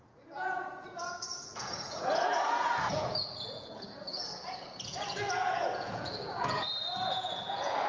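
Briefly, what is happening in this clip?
A basketball being dribbled and bounced on an indoor court during a game, mixed with loud shouts from players and coaches that echo around a large sports hall.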